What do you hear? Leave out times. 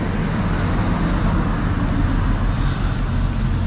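A car driving past on the street.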